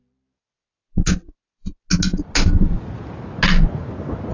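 Hard plastic LEGO Technic parts clicking and knocking as they are handled and pressed together. There are several sharp clicks, bunched around two seconds in, and the loudest, slightly longer knock comes near the end.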